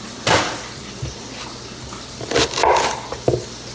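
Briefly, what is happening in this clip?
Kitchen knife cutting through a peeled onion and knocking on a wooden cutting board: a few scattered knocks.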